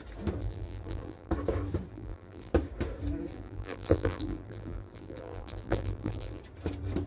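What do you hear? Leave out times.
Boxing gloves landing punches in sparring: a scattered series of sharp slaps and knocks.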